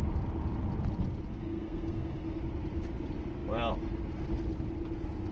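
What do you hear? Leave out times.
Pontiac Grand Prix engine and road noise heard from inside the cabin.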